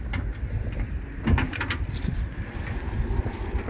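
Public rubbish bin being opened and searched for bottles: a few sharp knocks and a clatter of handling, bunched together about one and a half seconds in, over a steady low rumble.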